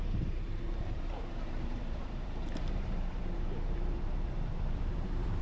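Steady low rumble of idling vehicle engines and street noise, with wind on the microphone; a deeper engine hum comes in near the end.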